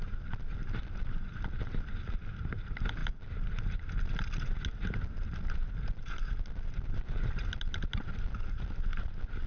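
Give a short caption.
Mountain bike ridden fast down dirt singletrack: steady low rumble of wind and tyres, with frequent clicks and rattles from the bike over bumps.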